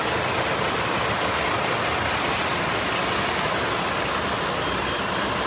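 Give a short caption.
Steady, even rush of floodwater running through a street.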